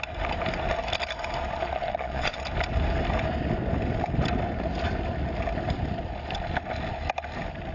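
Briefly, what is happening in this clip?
Trek Fuel EX8 mountain bike riding fast down rough dirt singletrack, heard through a GoPro housing on the seat post: steady wind rumble and tyre noise over the dirt with constant rattling and clattering as the bike bounces over rocks and bumps.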